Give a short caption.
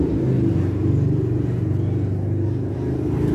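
A motor vehicle passing close by.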